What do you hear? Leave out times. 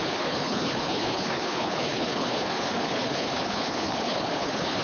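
Steady rushing, hissing noise of a foundry casting floor while molten steel fills a large ring-shaped sand mould for a slag pot casting.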